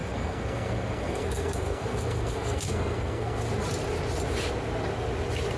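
A bonti blade cutting through a pangas catfish: a handful of short, sharp crunching clicks spread over a few seconds as the fish is pushed through the blade, over a steady low background hum.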